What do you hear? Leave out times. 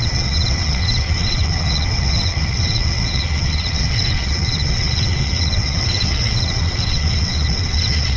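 Crickets chirping in a steady night chorus: one continuous high trill.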